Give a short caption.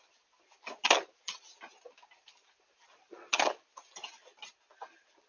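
Bare feet landing on judo tatami mats as a judoka jumps into and out of a seoi-nage entry.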